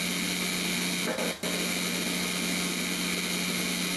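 Staged steam explosion of a hot-water pressure washer's superheated heating coil, which had its safety shutdowns removed: a steady hiss with a low hum, broken about a second and a quarter in by a brief loud burst as the coil bursts, the sound cutting out for an instant before the hissing carries on.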